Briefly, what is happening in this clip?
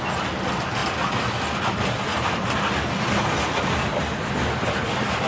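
Covered hopper cars of a freight train rolling past close by: a steady rumble and rattle of steel wheels on rail.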